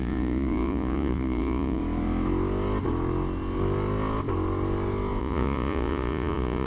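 Ducati Multistrada V4's V4 engine, its catalytic converter deleted, accelerating hard under way. The engine note climbs again and again as it pulls through the gears, with a short crack from the exhaust at each of about four upshifts.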